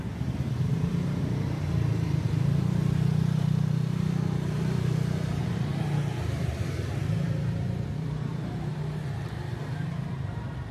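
A motor vehicle's engine running close by on a city street, a steady low hum that swells about a second in and eases off after about seven seconds, over general street noise.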